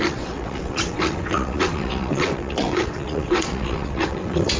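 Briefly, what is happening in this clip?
Close-up eating sounds: chewing and biting, with small wet mouth clicks as grilled fish and cabbage-leaf wraps are eaten.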